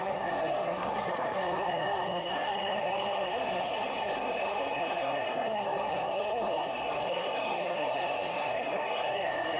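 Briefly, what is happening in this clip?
1/14-scale radio-controlled model trucks and machines running, their electric drives whining and their sound units giving truck engine and air-brake noises, in a steady din of hall noise.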